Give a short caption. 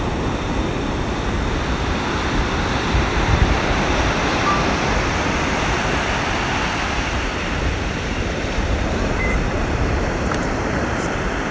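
Ocean waves washing in, with wind on the microphone: a steady rushing noise that slowly swells and eases.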